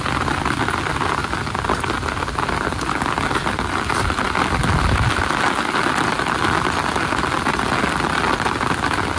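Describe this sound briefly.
Steady heavy rain falling on an umbrella, with a few dull low thumps spaced through it.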